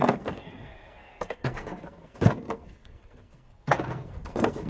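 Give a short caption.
Irregular knocks, thuds and clattering from rummaging through a rubbish bin and handling its contents.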